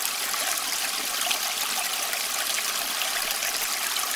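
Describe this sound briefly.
Small homemade tabletop waterfall fountain running: thin streams of water trickling steadily from several spouts into the basin below.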